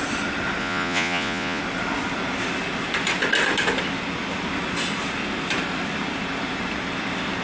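Steady background hum of a commercial kitchen, with a quick run of metal clinks and knocks about three seconds in as a saucepan is handled on a gas stove's grate; a few lighter single clicks come before and after.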